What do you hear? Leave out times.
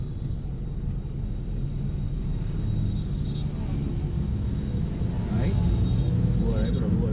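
Inside the cabin of a moving Mercedes-Benz car: steady low engine and road rumble while driving in traffic.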